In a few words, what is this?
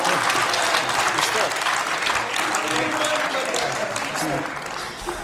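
applause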